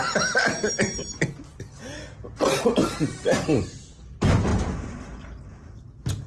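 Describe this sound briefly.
A man coughing several times, with short voice sounds between the coughs.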